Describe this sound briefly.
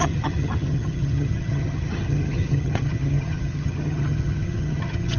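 Steady low rumble of wind buffeting the microphone, with a few sharp crackles from the wood campfire.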